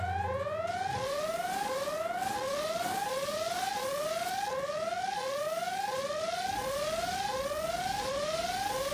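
Warning alarm of a self-cleaning public toilet during its automatic cleaning cycle: a rising whoop repeated about one and a half times a second. It runs over a steady hiss of spraying water, and a low hum stops about half a second in.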